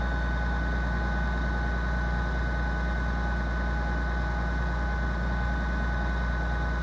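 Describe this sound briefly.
Massey Ferguson 6290 tractor's six-cylinder diesel engine idling steadily.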